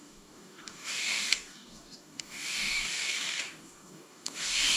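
Spinning reel being cranked in three spells of about a second each, with short pauses between, a faint mechanical whir of the reel's gears: a stop-and-go retrieve of a stickbait lure.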